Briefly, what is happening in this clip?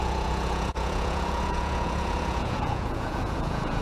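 Onboard sound of a 270cc single-cylinder four-stroke rental kart engine running hard, its pitch rising on the straights and falling back into the corners.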